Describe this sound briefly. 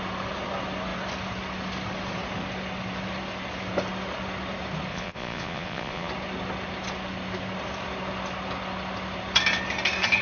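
Small engine running steadily to drive a hydraulic rail weld shear.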